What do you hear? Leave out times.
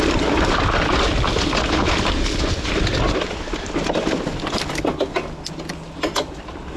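Electric mountain bike ridden along a dirt trail: tyres rumbling over the ground and wind on the microphone, with sharp clicks and knocks as the bike rattles over bumps.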